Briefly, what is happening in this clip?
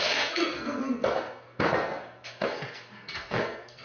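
Aluminium Razor kick scooter clattering on a concrete floor as the rider hops and lands tricks: about ten sharp metallic knocks and rattles at irregular intervals.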